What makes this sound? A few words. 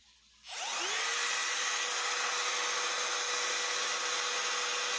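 router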